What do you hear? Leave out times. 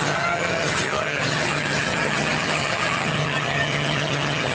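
Classic V8-era American cars driving slowly past one after another, engines running at low speed, with people's voices around them.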